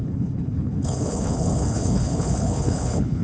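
A low, steady rumbling drone, joined a little over half a second in by a burst of static hiss that cuts off suddenly about two seconds later.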